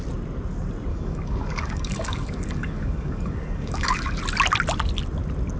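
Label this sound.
lake waves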